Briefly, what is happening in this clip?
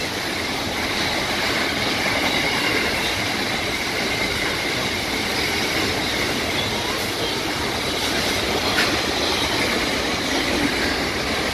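SCT freight train's wagons rolling past at speed: a steady loud rumble of wheels on rail with clatter and a thin high wheel squeal.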